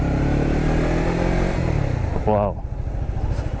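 Honda CBR150R's single-cylinder four-stroke engine revving up hard under acceleration, its pitch climbing for about two seconds and then falling away.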